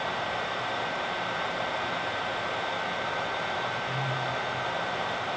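Hot air rework station blowing a steady stream of hot air from its nozzle, with a thin steady whine over the rush, reflowing solder paste under a surface-mount capacitor.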